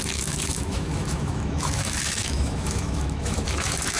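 Crunchy floam slime packed with bingsu beads and glitter being squeezed, stretched and folded by hand, crackling and popping in several bursts. This is the crunch test of the slime.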